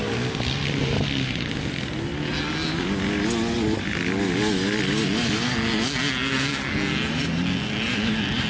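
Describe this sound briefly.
Off-road motorcycle and quad engines revving on a dirt track.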